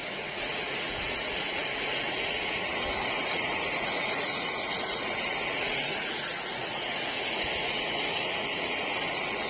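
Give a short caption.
Dyson DC59 Motorhead cordless stick vacuum running: a high motor whine over a steady rush of suction as the motorised floor head picks up debris from a rug.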